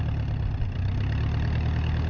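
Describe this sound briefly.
Biplane's piston engine running with a steady drone.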